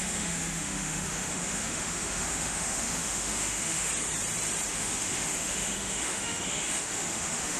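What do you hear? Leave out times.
Road traffic driving through a flooded street: tyres pushing through standing water with a steady rushing splash, mixed with the engine noise of the passing vehicles.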